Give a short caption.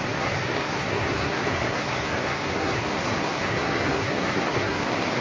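Heavy rain pouring down, a steady dense hiss with no letup.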